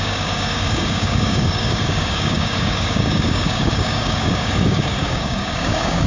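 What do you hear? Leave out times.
International Harvester tractor's diesel engine idling steadily, just after starting up, with smoke puffing from the stack as it catches.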